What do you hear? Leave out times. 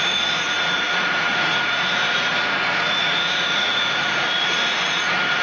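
CUTTERMASTER end mill grinder running with a steady whine while its grinding wheel grinds a corner radius onto an end mill's flute. Higher, thin tones come and go over the steady running sound.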